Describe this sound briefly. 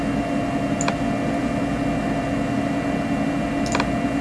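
A few faint, sparse clicks of a computer keyboard or mouse, over a steady background hum.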